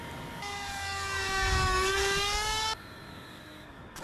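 Electric motors and propellers of an RC pusher-puller twin airplane whining, heard close up from an onboard camera. The whine dips slightly in pitch and rises again, loudest around the middle, then cuts off suddenly about three seconds in to a quieter whine.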